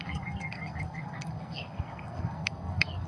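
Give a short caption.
Cat eating wet pâté cat food from a bowl: irregular wet smacks and clicks of chewing and licking.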